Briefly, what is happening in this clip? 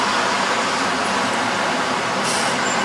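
Steady city traffic noise.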